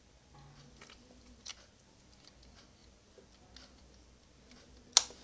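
Handling of a plastic wireless-earbud charging case and earbud: scattered light clicks and taps, with one sharp click near the end.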